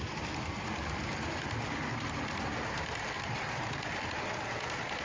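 Model diesel locomotive and its coaches running past on a model railway layout: a steady rumble from the running train, with a quick patter of clicks as the wheels pass over the rail joints, thickest from about one and a half seconds in.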